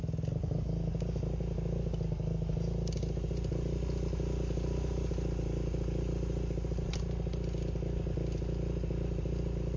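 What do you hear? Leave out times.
Irregular clattering and knocks.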